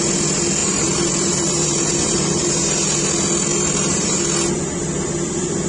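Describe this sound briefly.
Grinding machine motor running steadily with a hum.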